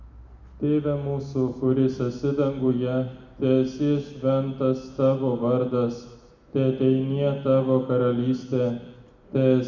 Utena, Lithuania, procession in churchyard